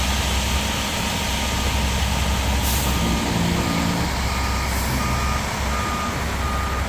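Ready-mix concrete truck's diesel engine running steadily while concrete pours down its chute, with a back-up alarm beeping repeatedly from about three seconds in.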